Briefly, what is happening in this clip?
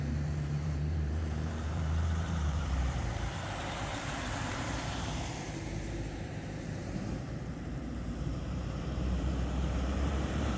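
Semi trucks, Peterbilt and Kenworth tractor units, passing one after another with their diesel engines running loud and deep. The engine pitch shifts up and down as each truck pulls by.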